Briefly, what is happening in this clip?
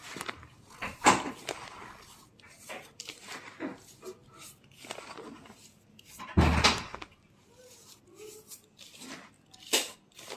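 Hands squeezing and crumbling kerosene-dampened naphthalene powder in a bowl: irregular soft crunching and crackling.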